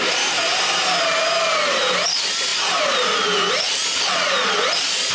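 Milwaukee M18 cordless drill driving a bimetal hole saw through a 2x4. The motor's whine sags as the teeth bite into the wood and jumps back up about three times as the saw is eased back to clear chips.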